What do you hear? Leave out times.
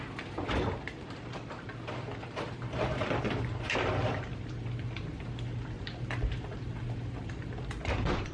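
Kitchen cooking sounds: scattered knocks and clatter of wooden chopsticks against a wok and pan.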